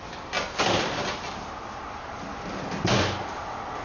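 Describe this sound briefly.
Plastic side cover panel of a Honda Goldwing 1500 being handled and fitted back onto the motorcycle: a series of knocks and clicks.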